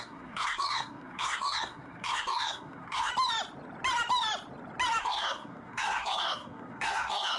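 A short, shrill, squawking call looped over and over, about once a second, each repeat ending on a falling note.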